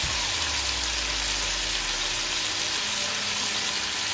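Chicken strips and chopped garlic frying in hot oil in a pan, with soy and oyster sauce just added: a steady sizzle.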